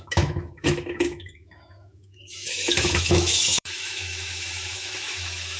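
A few sharp metal clanks as a stainless electric kettle is handled in a stainless steel sink, then tap water running steadily into the kettle for the second half.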